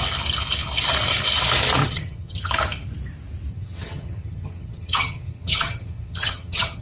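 Raw rice poured from a bowl into milk in a pressure cooker: a rush of grains pattering into the liquid for about two seconds, then a few separate small drops and taps as the last grains are shaken out.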